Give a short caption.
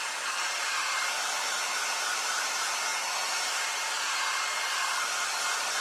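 Handheld hair dryer running steadily, blowing onto the damp fur of a squirrel mount: an even rushing hiss with a faint steady whine.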